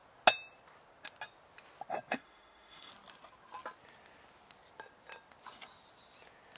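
A cast iron lid clanks down onto its pan with a short ring, then steel tongs clink and tick against charcoal and the sides of a small folding steel stove.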